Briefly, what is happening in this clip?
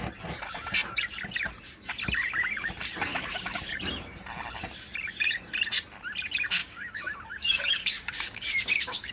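Budgerigars chattering and warbling: a dense, continuous stream of quick chirps and short squawks.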